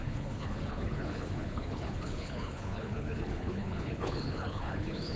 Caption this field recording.
Recorded at Plaza George Orwell in Barcelona, a square famous for its surveillance cameras. It seems a joke, but its real.